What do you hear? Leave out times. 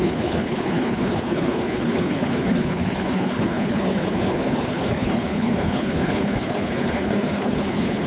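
PKP EN57 electric multiple unit running along the track.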